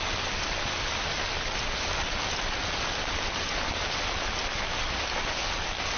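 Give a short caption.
Rain falling steadily, an even, dense patter with no wind.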